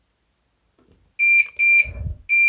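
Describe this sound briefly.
Bosch Serie 6 washing machine control panel beeping as its buttons are pressed.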